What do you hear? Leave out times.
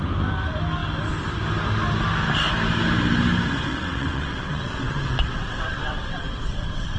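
A motorcycle engine idling steadily.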